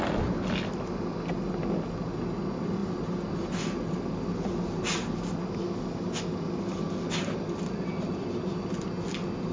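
Steady low background hum of outdoor garden ambience, with about eight small sharp clicks and ticks scattered irregularly through it.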